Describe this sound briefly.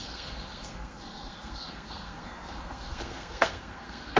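Scattered sharp knocks and clatter of plant pots and garden things being handled and set down.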